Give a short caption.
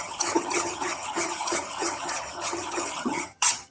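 A metal spoon stirring and scraping against the inside of a small stainless steel pot as leftover soap pieces melt in milk, with a few brief breaks.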